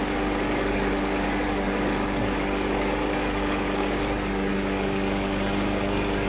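Briggs & Stratton Classic single-cylinder lawn mower engine running at a steady speed, just started and still cold.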